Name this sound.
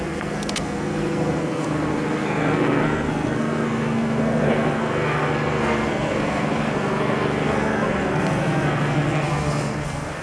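engine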